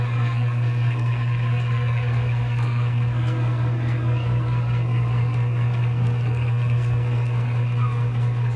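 A steady low hum that holds at one level throughout, with faint small clicks and rustles of people eating by hand.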